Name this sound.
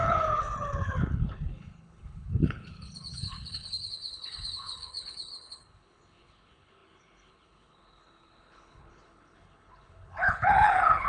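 rooster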